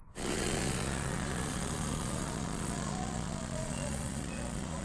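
Steady outdoor background noise, a low drone with a high hiss above it, cutting in abruptly about a third of a second in.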